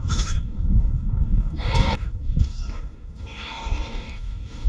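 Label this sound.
goat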